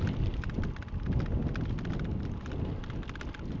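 Wind buffeting the microphone of a cyclist riding at about 20 mph, over a steady rumble and a dense patter of small clicks from the bike's tyres crunching along a gravel path.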